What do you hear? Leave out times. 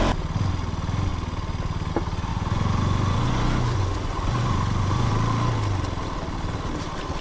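KTM RC 200's single-cylinder engine running as the motorcycle is ridden.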